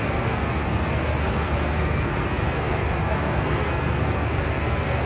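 Steady low hum of a stationary diesel-hauled passenger train's engines running, over an even din.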